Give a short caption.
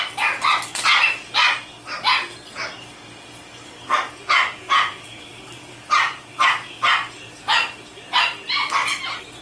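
Puppies barking in quick runs of short, high-pitched yaps.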